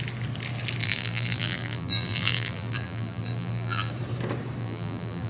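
Metal fork stirring pasta in a ceramic bowl, scraping and clicking against the bowl, with a louder ringing clink about two seconds in and a few light taps after. A steady low hum runs underneath.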